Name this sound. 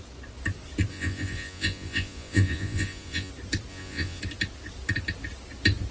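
lock pick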